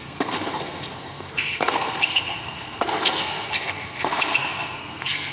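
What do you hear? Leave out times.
Tennis rally.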